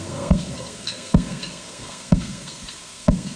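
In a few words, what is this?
metronome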